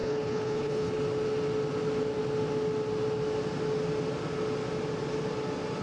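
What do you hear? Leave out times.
Taiwan Railways E1000 electric push-pull express accelerating away: a steady electric traction whine over the rumble of wheels on rail.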